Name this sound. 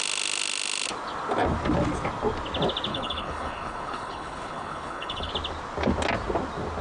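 pouring liquid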